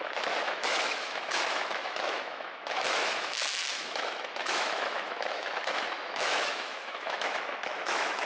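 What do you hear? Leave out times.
Many fireworks going off at once: a dense, continuous barrage of bangs and crackles with no gaps.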